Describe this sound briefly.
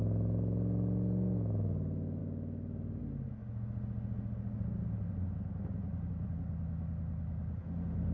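Dodge Ram 1500's V8 running through a twin 3-inch cat-back exhaust with twin round mufflers and 5-inch tips, heard from the back of the truck while it drives.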